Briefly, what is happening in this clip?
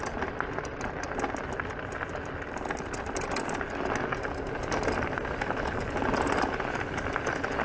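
Egret X electric scooter riding over gravel: the tyres crunch and rattle over the loose stones in a steady noisy stream.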